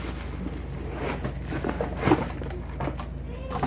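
An electric mosquito zapper's cardboard box being opened and the zapper, in a plastic bag, pulled out, with irregular rustling of cardboard and plastic. A low steady hum runs beneath.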